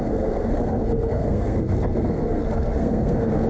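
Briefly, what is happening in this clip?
Wind rushing over an action camera's microphone with the rattle and rumble of a mountain bike riding down a rough, stony trail.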